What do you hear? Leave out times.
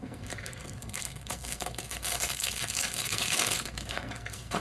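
Plastic card packaging crinkling and tearing as it is handled, in two longer stretches, with sharp clicks and knocks in between.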